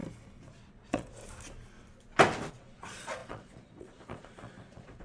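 Handling noises: a series of short knocks and clunks with some rustling between them, the loudest knock about two seconds in.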